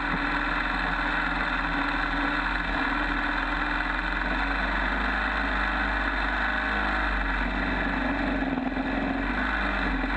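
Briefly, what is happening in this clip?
Backwater Inc longtail mud motor running steadily under load, its propeller churning water behind the boat.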